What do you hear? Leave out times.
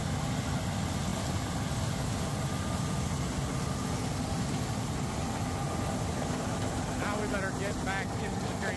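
John Deere combine harvesting corn close by: a steady engine drone under a heavy, even rush of header and threshing noise.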